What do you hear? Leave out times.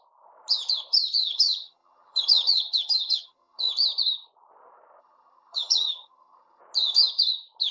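White-eye calling in its cage.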